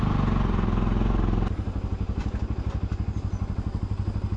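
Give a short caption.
Motorcycle engine running steadily while riding over a rough dirt road.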